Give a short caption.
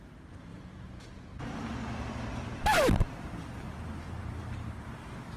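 Street traffic running steadily.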